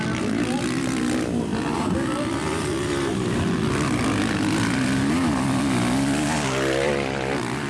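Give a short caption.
Motocross dirt bike engines revving hard, their pitch rising and falling over and over with throttle and gear changes.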